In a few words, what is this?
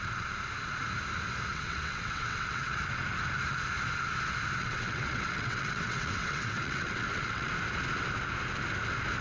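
wind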